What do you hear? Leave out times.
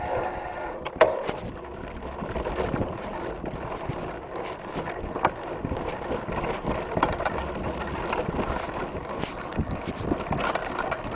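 Mountain bike riding over a bumpy dirt singletrack, heard from a camera mounted on the bike: steady rattling and clattering of the bike and tyres over the trail, with wind on the microphone. Sharper knocks come now and then as the bike hits bumps.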